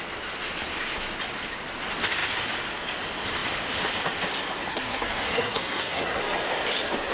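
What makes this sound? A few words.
subway train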